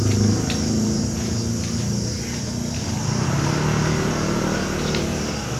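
A small engine running steadily close by, its low hum drifting slightly in pitch, with a few faint ticks over it.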